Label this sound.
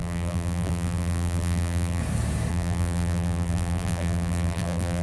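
jeep engine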